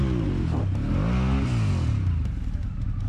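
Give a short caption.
Harley-Davidson Pan America adventure motorcycle revving through a rocky creek bed, its engine pitch rising and falling repeatedly as the rider works the throttle, with water splashing around the wheels.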